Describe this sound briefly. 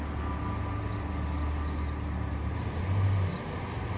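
Road traffic passing close.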